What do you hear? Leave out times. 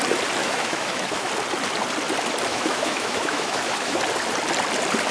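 Small rocky stream cascading over boulders in a series of short falls: a steady rush of water.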